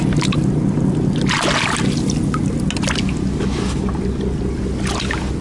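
Rubber boots and hands sloshing and splashing in shallow seawater while wading and groping for razor clams. The loudest splash comes a little under one and a half seconds in, with a few small clicks and drips, over a steady low drone.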